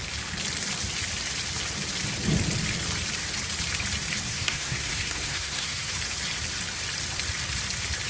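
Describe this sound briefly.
Steady rain falling, a continuous hiss of drops on the ground and leaves.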